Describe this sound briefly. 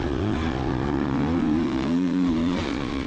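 KTM 250 SX-F motocross bike's single-cylinder four-stroke engine heard from on board, revving up and falling back over and over as the throttle is opened and shut and the gears are changed.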